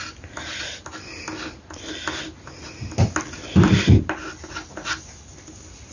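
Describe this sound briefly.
Lottery scratch card being scratched by hand: faint, irregular rubbing strokes scraping off the coating.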